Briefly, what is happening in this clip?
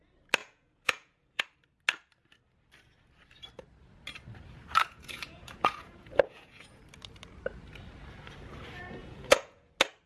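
A mallet knocking on the back of a hatchet, driving it through a short log to split kindling.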